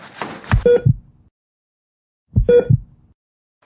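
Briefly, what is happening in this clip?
Motorcycle drive chain clicking rapidly as it runs through a chain-cleaning brush with the rear wheel turning.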